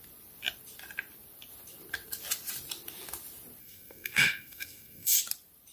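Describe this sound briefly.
Plastic clicks and snaps from the battery cover of an automatic foaming soap dispenser being fitted over its batteries and pressed into place. Small clicks come first.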